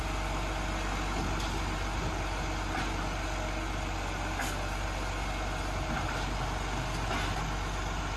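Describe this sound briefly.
Dennis side-loading garbage truck's diesel engine idling steadily, with a few scattered clicks and knocks.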